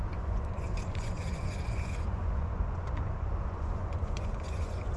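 Steady low rumble, with light clicks and rattles from a spinning reel being cranked as a small bluegill is reeled in.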